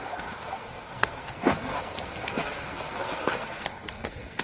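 Sea water washing against the concrete tetrapods of a breakwater, with light wind on the microphone and a few short clicks and knocks.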